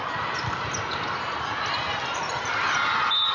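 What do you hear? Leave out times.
Indoor volleyball rally in a large, echoing hall: ball contacts and shoe squeaks over the steady hubbub of many courts.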